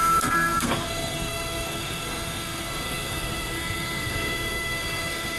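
CNC mini mill's stepper motors whining steadily as the axes drive to their homing limit switches. Two sharp clicks come about half a second and half a second in, after which the whine settles into a different steady pitch as the next axis travels.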